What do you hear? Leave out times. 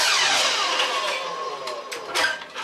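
Mitre saw cutting 4x2 timber into legs: a steady loud whir of the blade in the wood. Its pitch falls as it spins down.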